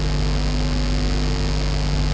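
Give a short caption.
Steady low electrical mains hum with faint hiss.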